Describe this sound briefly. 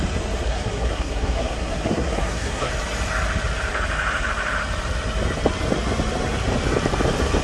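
Golf cart driving along a paved cart path: steady running and rumble with a faint whine that drifts slightly up and down in pitch.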